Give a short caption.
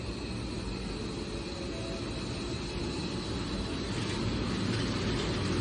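Nose Electric Railway 7200 series electric train starting to pull out of the station.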